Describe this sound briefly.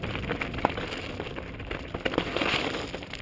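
Mountain bike rolling downhill over a rocky, gravelly dirt trail: tyres crunching on loose stones and the bike rattling over bumps, with sharp knocks throughout.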